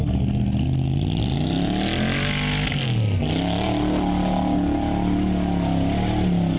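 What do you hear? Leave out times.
Engine of a tube-frame off-road buggy revving up and down as it climbs through mud and rock obstacles.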